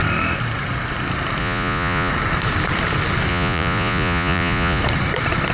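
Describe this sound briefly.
Motorcycle ride through heavy rain heard from a helmet camera: a steady rush of wind, rain and tyres on the wet road over a low engine hum, with scattered sharp clicks.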